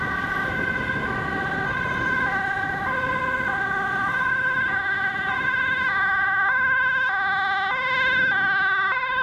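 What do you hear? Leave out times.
Road traffic noise with a vehicle engine.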